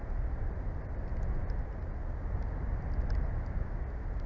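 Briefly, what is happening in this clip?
Wind rumbling on an outdoor nest-cam microphone, rising and falling in gusts, with a few faint ticks.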